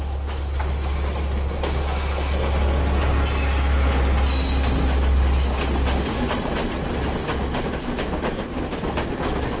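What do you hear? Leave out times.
Blue diesel passenger train passing close by: a steady low rumble.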